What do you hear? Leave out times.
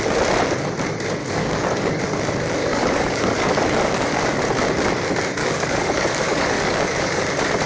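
Large multi-cylinder engine of a vintage car chassis, with short open exhaust stubs, running loudly.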